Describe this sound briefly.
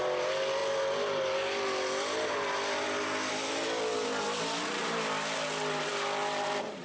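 Race truck engine driven hard around a dirt track, its note climbing and dropping through the gears.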